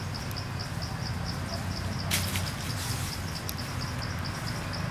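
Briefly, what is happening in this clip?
An insect chirping high and steady in an even pulsing rhythm, over a low steady rumble.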